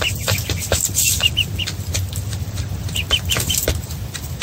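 Buff Brahma hens clucking softly in short runs of two to four quick notes, with scattered light ticks as they peck and scratch in the straw. Faint throughout.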